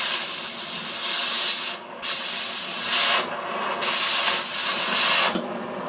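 Oxy-acetylene cutting torch: three loud bursts of hissing, each one to two seconds long, as the cutting-oxygen jet blasts through the metal. Between the bursts and after them, the preheat flame keeps up a softer steady hiss.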